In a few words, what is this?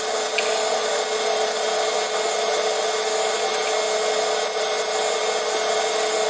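hum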